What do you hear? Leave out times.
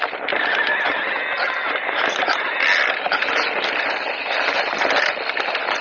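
Electric mountain bike rattling and clicking as it rolls over rough ground, many sharp clicks and knocks over a steady rolling noise.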